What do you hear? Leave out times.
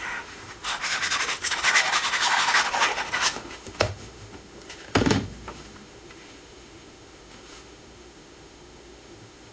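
Hands handling paper and rubbing a patterned paper panel flat onto a cardstock page, dry paper-on-paper friction.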